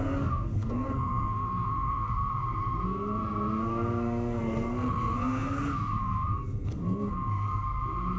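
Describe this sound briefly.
Race car driven hard on track.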